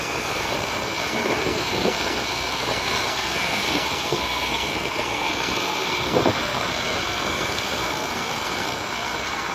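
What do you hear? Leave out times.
Engines of Fiat tractors (a 640 DT and a 415) running steadily under load as they pull disc harrows through ploughed soil.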